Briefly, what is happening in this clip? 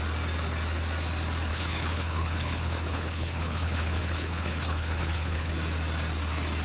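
Heavy diesel engine running steadily with a deep, low drone.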